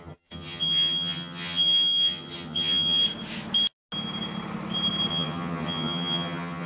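A vehicle's reversing alarm beeping, one high beep about once a second, over the steady low running of its engine. The sound drops out briefly twice.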